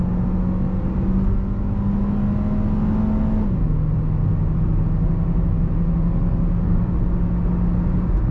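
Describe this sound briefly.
Honda Civic's 1.8-litre i-VTEC four-cylinder engine accelerating, with road noise.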